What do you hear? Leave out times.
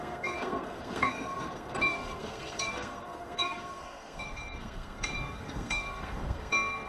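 Diesel locomotive rolling slowly past.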